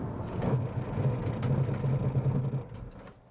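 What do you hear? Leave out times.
Cabin noise of a Kia Stonic CRDi diesel braking hard from 100 km/h to a standstill. Steady road and engine rumble.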